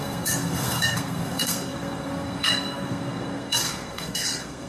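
A metal utensil clinking against dishes and pans: about eight sharp, ringing clinks at irregular intervals.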